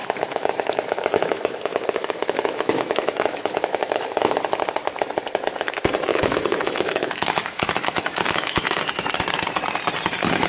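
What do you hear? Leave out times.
A Sanseverese-style ground firework battery going off.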